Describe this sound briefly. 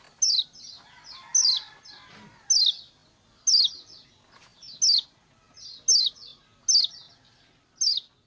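A Lombok kecial (white-eye) calls repeatedly as a masteran lure call.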